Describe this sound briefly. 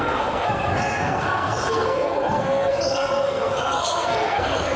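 Basketball game sound in a gym: a ball bouncing on the hardwood court amid the voices of players and spectators, echoing in the large hall.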